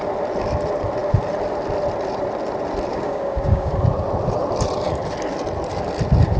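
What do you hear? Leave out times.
Bicycle rolling along a paved road: a steady hum from the tyres and drivetrain.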